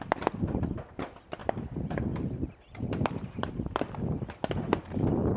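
Many scattered sharp cracks of shotgun fire, several a second at times, over a heavy rumble of wind on the microphone.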